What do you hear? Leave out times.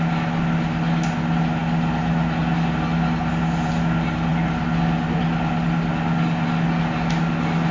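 A steady low machine hum made of several even tones, with a few faint clicks as a ring light is fitted and adjusted on its tripod stand.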